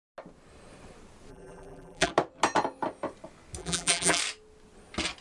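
Metallic clinking and clattering as plumbing fittings and tools are handled at a stainless steel sink. The sound cuts in about half a second in, has bunches of sharp clinks in the middle and again near the end, then cuts off abruptly.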